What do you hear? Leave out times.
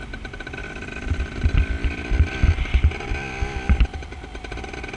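Off-road motorcycle ridden along a dirt track, its engine running steadily beneath loud, irregular wind buffeting on the microphone.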